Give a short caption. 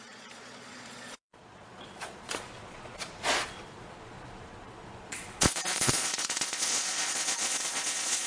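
MIG welder tack-welding steel square tubing.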